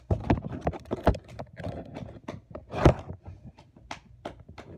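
Close-up handling noise: an irregular run of sharp clicks and crackles from hands working right at the phone's microphone, loudest about three seconds in.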